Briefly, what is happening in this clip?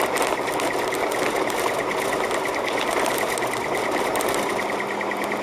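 Car driving on a snow-covered road, heard from inside the cabin: the engine running steadily under tyre noise on packed snow, with a dense, fast clicking rattle throughout.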